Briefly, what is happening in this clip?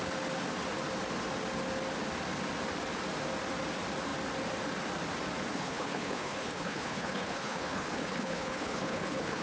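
Overhead car wash dryer blowers running: a loud, steady rush of air with a steady whine from the fan motors.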